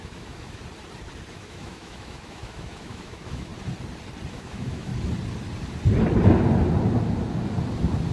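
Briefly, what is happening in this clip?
Thunder during a rainstorm: steady rain.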